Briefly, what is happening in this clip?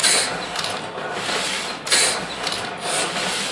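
Heidelberg Platen 'Windmill' letterpress running, its clamshell platen and windmill paper-feed arms cycling.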